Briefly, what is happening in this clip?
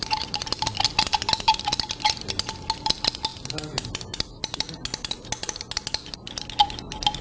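A thin glass stirring rod clinking rapidly and continuously against the inside of a small glass flask as an oil, water and detergent mixture is stirred into a milky emulsion.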